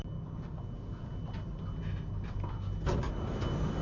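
Singapore MRT train running, heard from inside the carriage: a steady low rumble with scattered clicks and knocks, growing louder from about three seconds in.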